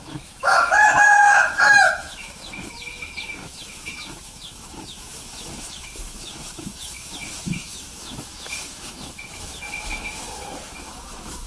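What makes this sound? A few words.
rooster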